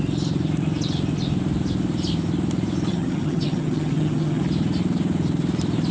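A steady low drone, like a small motor running, with short high bird chirps scattered over it.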